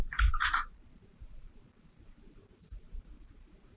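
Computer mouse clicking: a quick run of four or five clicks in the first second, then a single click about three seconds in.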